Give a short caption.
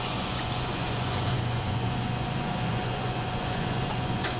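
Steady mechanical hum and background noise, with a constant thin high tone and a few light clicks.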